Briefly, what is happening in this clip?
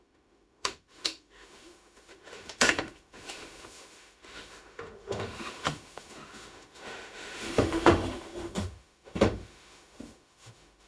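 Cardboard box being slit open with a knife and unpacked: scattered knocks and clicks.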